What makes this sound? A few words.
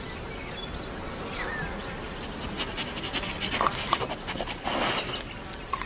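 insects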